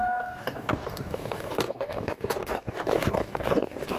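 Footsteps and knocks of a handheld phone being carried and jostled, with a steady beep-like tone lasting a little over a second near the start.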